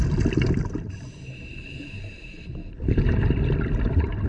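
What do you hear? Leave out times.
Scuba diver breathing through a regulator underwater.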